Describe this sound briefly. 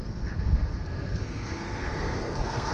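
Longboard wheels rolling over asphalt with wind buffeting the microphone.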